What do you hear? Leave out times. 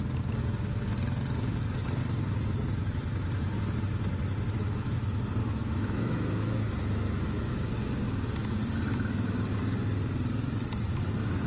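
Quad (ATV) engine running as the quad is ridden off-road, its note holding mostly steady with small shifts in throttle.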